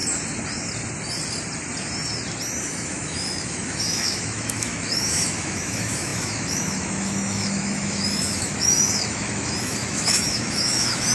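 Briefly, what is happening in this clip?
Small birds chirping in quick, high, thin notes, over a steady rumble of distant traffic.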